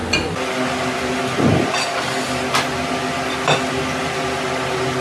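Steel pipe wrench and vise clinking and clicking as the wrench is handled and set on a pipe: several short metallic clicks, the sharpest about three seconds in, and one duller knock. Over it runs a steady mechanical hum from a fan or motor.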